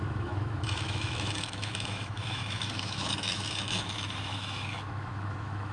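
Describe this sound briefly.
Wood lathe running with a steady low hum while a hand-held turning chisel scrapes along the spinning wooden vase. The cutting comes in separate passes.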